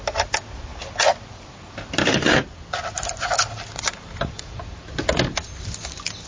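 Light, irregular clicks and clinks of a diecast model car and its packaging being handled on a table, in short clusters, over a steady low hum.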